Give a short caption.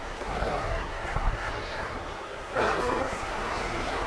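Small waves lapping and washing onto a sandy bay shore, with wind on the microphone.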